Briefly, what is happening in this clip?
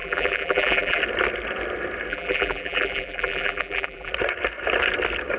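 Mountain bike rolling fast down a dirt and gravel trail: tyres rumbling over the surface with frequent knocks and rattles from stones and roots.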